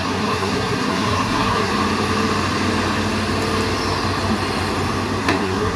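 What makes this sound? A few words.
excavator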